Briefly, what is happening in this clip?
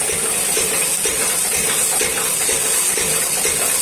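High-pressure water jet hissing steadily as it sprays onto a combine harvester's metal body, with a steady hum underneath and many small irregular clicks of water striking.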